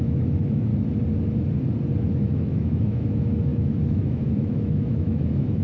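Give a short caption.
Airbus A319-100 cabin noise heard from a window seat over the wing: a steady rumbling drone of engines and airflow, with a thin steady hum, as the jet flies its approach with flaps extended.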